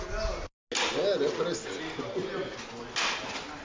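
Indistinct voices of people talking in the background, with the sound cutting out for a moment near the start. Sharp knocks follow: one just after the gap, then two more about three seconds in and near the end.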